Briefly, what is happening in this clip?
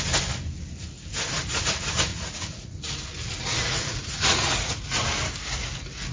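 Plastic bag crinkling and rustling as it is shaken out and handled, in irregular bursts.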